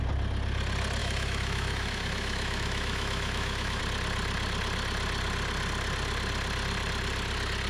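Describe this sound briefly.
Toyota RAV4 2.2 D-CAT four-cylinder turbodiesel idling steadily, heard over the open engine bay.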